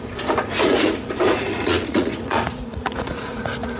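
Hard plastic Road Rippers Hummer H2 toy truck being handled and turned over, giving a few light knocks and clicks, the two loudest about two seconds in and half a second apart.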